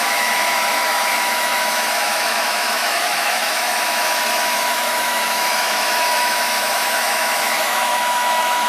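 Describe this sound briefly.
Hand-held hair dryer running steadily, blowing air onto fresh paint, with a steady high whine from its motor.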